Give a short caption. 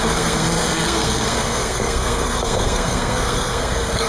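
Honey bees buzzing in flight, their wingbeat hum wavering in pitch and swelling and fading as bees pass close.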